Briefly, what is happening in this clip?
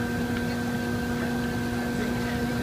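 Electric potter's wheel running with a steady, even hum while a small clay pot is thrown on it.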